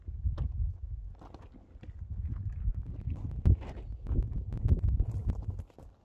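Plastic ground sheets rustling and crackling as they are shaken out and spread over the ground, with footsteps crunching on gravel. The strokes are irregular, busiest in the second half.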